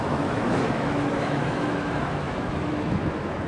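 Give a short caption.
Street traffic noise with wind rushing over the microphone.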